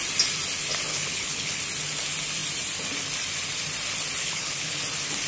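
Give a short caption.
Sliced onions, shallots and whole spices frying in oil in a wok with freshly added tomato slices: a steady sizzle with a few faint crackles.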